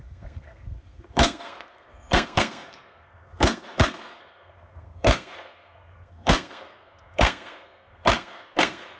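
Handgun fired ten times while shooting a course of fire: sharp single shots and quick pairs, spread over about seven and a half seconds, each followed by a short echo.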